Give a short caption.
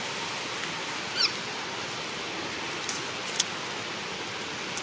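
Several brief, high animal squeaks and chirps over a steady outdoor hiss, with scattered light clicks and crackles of dry leaves.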